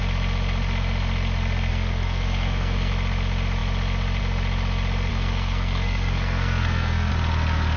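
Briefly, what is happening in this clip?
Kubota compact tractor's diesel engine running steadily, its hum changing pitch abruptly a few times.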